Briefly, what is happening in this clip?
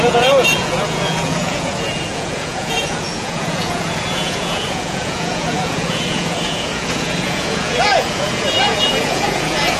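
Busy street noise: several voices talking over one another.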